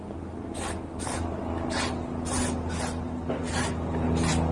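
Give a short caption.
Short squirts of WD-40 from an aerosol can through its straw onto the recoil starter pulley of a petrol lawn mower, lubricating a sticking pull cord.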